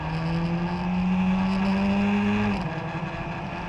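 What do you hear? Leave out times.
The four-cylinder Ford Kent 1600 engine of a 1991 Kookaburra Formula Ford, heard from the cockpit at racing speed. The revs climb and fall as the car accelerates and slows for corners.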